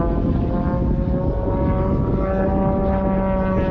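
Propeller engine of a smoke-trailing aerobatic plane droning overhead. It is a steady pitched drone that rises a little in pitch, then starts to fall near the end, over a low rumble.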